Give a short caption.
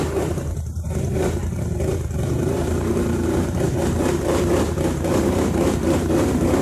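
Can-Am Outlander 800's V-twin engine revving in repeated bursts under heavy load while the quad is stuck in thick mud, over a steady low hum.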